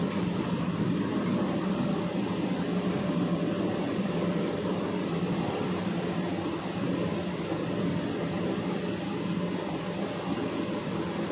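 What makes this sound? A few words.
tensile tester grip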